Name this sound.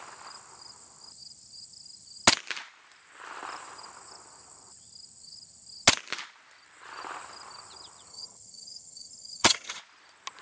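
suppressed gunshot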